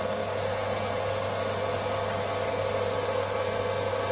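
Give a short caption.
Electric stand mixer running steadily on slow speed, its whisk beating meringue in a steel bowl to break up the large air bubbles and smooth it.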